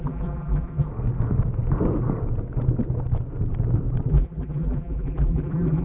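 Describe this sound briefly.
Mountain bike descending a dry, bumpy dirt trail at speed, heard from a camera on the bike: a steady low rumble of wind and rolling tyres with a constant clatter of small knocks and rattles from the bike over the rough ground.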